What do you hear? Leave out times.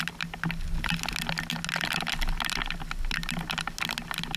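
Raindrops striking a waterproof action-camera housing: a dense, irregular pattering of sharp taps, over a faint steady low hum.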